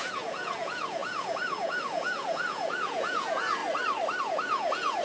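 Police vehicle siren on a fast yelp, its pitch sweeping up and down about three times a second, growing slightly louder as the vehicles approach.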